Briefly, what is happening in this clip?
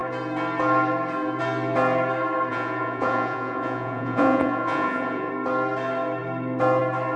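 Church tower bells, several ringing together in a full peal.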